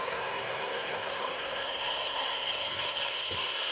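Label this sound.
lathe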